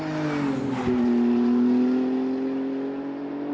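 BMW M4 GT3 race car's twin-turbo 3.0-litre straight-six P58 engine running past, its pitch dropping about half a second in, then holding nearly steady and slowly rising as the car pulls away, loudest near the middle.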